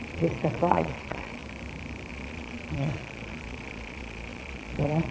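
A faint, steady high-pitched hum runs underneath, with a few brief spoken words on top and no clear handling noises.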